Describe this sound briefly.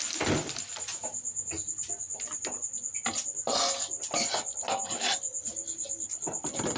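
Metal spatula scraping and knocking against a wok in a series of short, irregular strokes as the last of the fried food is scooped out.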